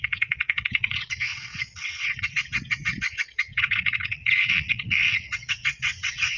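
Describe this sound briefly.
Swiftlet calling sound, a recording played through the loudspeakers of a swiftlet house: a dense, fast run of chirps, clicks and trills that goes on throughout. This is the dusk 'tarikan' lure used to draw swiftlets into the house to roost and nest.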